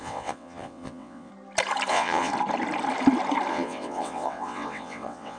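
Sea water splashing and rushing over the camera as it goes under the surface beside the kayak. A few sharp splashes come first, then a sudden loud rush of water about one and a half seconds in that eases off over the last couple of seconds.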